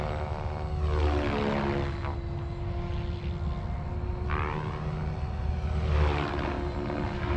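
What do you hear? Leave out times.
SAB Kraken 580 electric RC helicopter flying at high head speed. Its rotor and motor give a steady whine with blade whoosh that rises and falls in pitch as it passes back and forth, with bursts of low rumble.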